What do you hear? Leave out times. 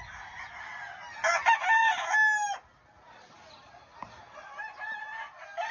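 Game roosters crowing one after another, about eight crows in all, some loud and some fainter.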